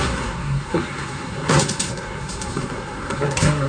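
A metal lead knife being worked and wiggled between a leaded stained glass panel and its wooden door frame: a sharp click a little under halfway through and a softer knock near the end as the blade shifts against the lead and glass.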